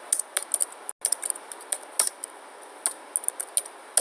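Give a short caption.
Typing on a computer keyboard.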